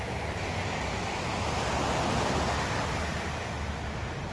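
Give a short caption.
Ocean surf breaking and washing in, with wind rumbling on the microphone.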